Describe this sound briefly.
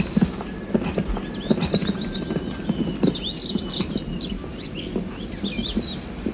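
Horse's hoofbeats as it canters and jumps fences on turf, an uneven run of dull thuds. Birds chirp high in the background.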